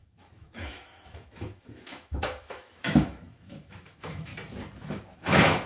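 Irregular knocks and clunks of a cordless power tool being handled and set down on a plywood subfloor, with the motor not running. The sound cuts off suddenly near the end.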